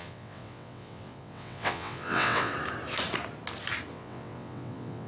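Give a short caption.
Pages of a bound notebook being leafed through: a few short paper rustles and soft knocks.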